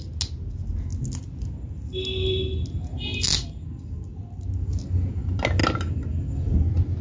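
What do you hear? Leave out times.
Hollow plastic toy fruit pieces handled and clacking together, with a few sharp plastic clicks as the banana halves are pressed together and set down on a plastic tray.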